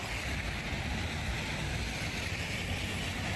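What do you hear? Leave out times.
Street traffic on a slushy, snow-covered road: a steady hiss of tyres over a low rumble of passing cars.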